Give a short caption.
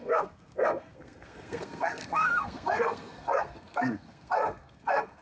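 A dog barking over and over.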